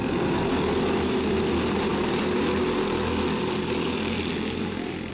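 A pack of dirt-oval racing karts with clone single-cylinder four-stroke engines running hard as they pass close by, many engines blending into one dense buzz that is loudest in the middle and eases off near the end.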